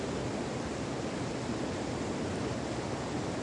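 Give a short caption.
Small waterfalls of a shallow rocky stream cascading over boulders into a pool, a steady rush of falling water.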